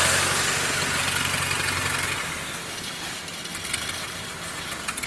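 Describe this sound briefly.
Engine of a tracked rice-hauling cart, loaded with bags of paddy, running as it works across soft, sinking field ground laid with straw.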